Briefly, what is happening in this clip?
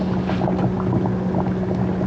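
A pot of water at a rolling boil with whole bell peppers in it, over a steady low hum.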